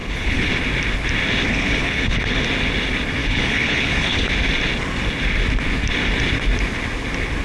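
Skis sliding over packed, chopped-up snow: a steady hiss that fades out about four and a half seconds in, over a low wind rumble on the microphone and a few light knocks.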